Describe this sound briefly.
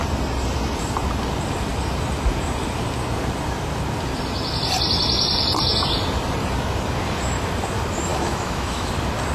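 Steady, faint outdoor background noise with a few light clicks.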